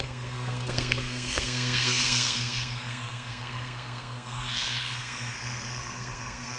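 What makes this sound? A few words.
aircraft engine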